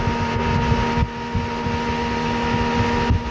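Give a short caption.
Outboard motor running at steady speed under way, its drone mixed with the rush of air and water.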